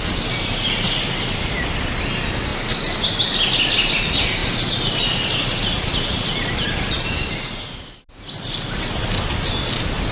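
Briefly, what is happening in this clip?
Several wild birds singing in spring woodland, short chirps and trills overlapping, over the steady hiss of a trail camera's microphone.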